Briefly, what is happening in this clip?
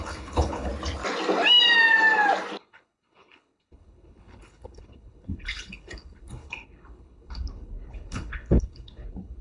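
A young tabby kitten mewing loudly while being bathed in a sink, about five separate meows that each drop in pitch.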